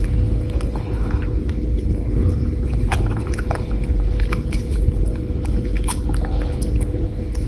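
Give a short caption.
A small monkey chewing and biting tangerine segments: irregular soft clicks and smacks of eating, scattered throughout.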